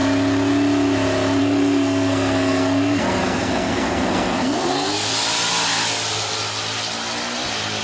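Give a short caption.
Fox-body Ford Mustang drag car's engine held at high revs on the starting line, its pitch creeping slowly upward.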